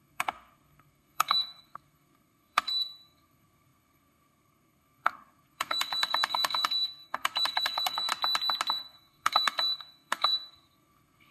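Turnigy hobby LiPo balance charger's buzzer beeping as its buttons are pressed. A few single short beeps come first, then two quick runs of rapid beeps, around ten a second, as a setting is scrolled, and then two last single beeps.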